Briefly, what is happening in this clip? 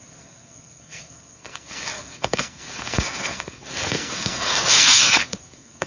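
Cardboard CD digipack being handled close to the microphone: card panels and a paper booklet scraping and rustling under the fingers in two bursts, with a few small clicks.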